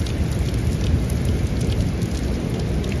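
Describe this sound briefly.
Steady heavy rain during a thunderstorm, with a low rolling rumble of thunder that swells and ebbs, and individual raindrops ticking close by.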